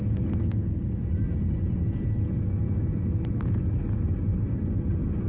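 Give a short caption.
Cabin noise in a Boeing 737-800 rolling slowly along the runway: the steady low rumble of its CFM56-7B turbofans at low thrust and the wheels on the pavement, with a faint steady hum over it. A few light clicks and knocks come through.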